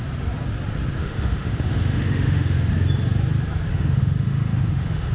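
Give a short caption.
Street traffic.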